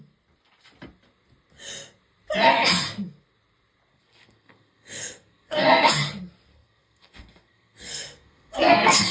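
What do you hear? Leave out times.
A woman sneezing hard again and again.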